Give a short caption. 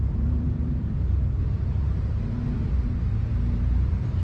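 Steady low rumble of a double-decker tour bus driving through city traffic, heard from its open top deck.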